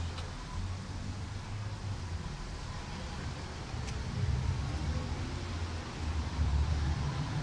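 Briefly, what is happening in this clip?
Street traffic.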